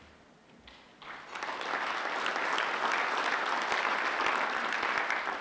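Audience applauding, starting about a second in, building quickly to a steady clapping and dying down near the end.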